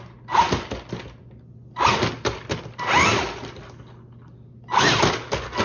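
Ruko Q111 RC tank's electric drive motors whining up in three short full-throttle bursts as its tracks run on a wooden tabletop.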